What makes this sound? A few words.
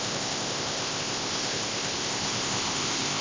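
rushing water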